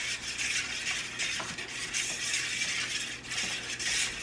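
A fork whisking raw eggs on a plate: a steady quick scraping and swishing of the fork through the egg, with faint taps against the plate.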